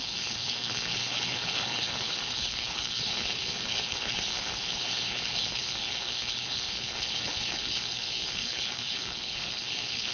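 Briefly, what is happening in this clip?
AC TIG welding arc on the aluminum knucklehead engine case, a steady electric buzz with a low mains hum underneath, unbroken throughout.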